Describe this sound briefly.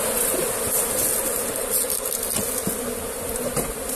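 Honeybees buzzing in a steady hum over the exposed honeycomb of an opened log hive.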